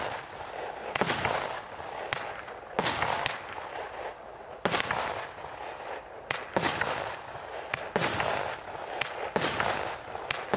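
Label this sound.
firework barrage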